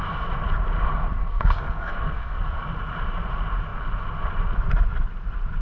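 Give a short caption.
Steady wind rushing over the microphone and tyres rumbling on a paved path while riding along it, with a few sharp knocks from bumps.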